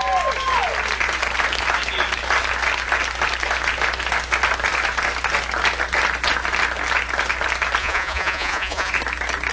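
Audience clapping and applauding steadily, with a brief cheer right at the start.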